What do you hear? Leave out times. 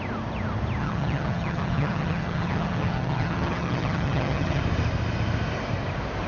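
City street traffic: a steady rumble of cars, swelling as a car drives past.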